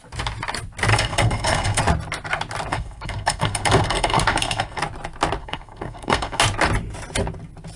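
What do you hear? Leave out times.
Clear plastic blister tray crinkling and crackling with irregular clicks as an action figure is handled and worked free of it and its ties. The sound comes in bursts with short pauses.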